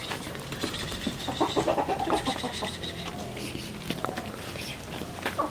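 Domestic chickens clucking in short, scattered calls, busiest about one and a half to two and a half seconds in. Near the end a steady low rumble comes in.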